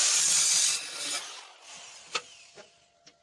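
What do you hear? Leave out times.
Paint spray gun hissing in many short bursts as black paint is sprayed on, over the steady hum of an air compressor running.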